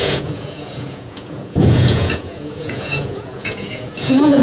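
Utensils clinking and scraping against a bowl while noodles are eaten, in short noisy bursts at the start and about two seconds in. A brief voice sound near the end.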